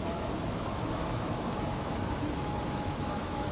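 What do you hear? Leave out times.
Steady high-pitched chirring of insects over a constant low rumble.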